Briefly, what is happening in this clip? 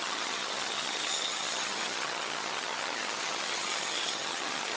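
White-water river rapids rushing steadily: a loud, constant wash of water noise.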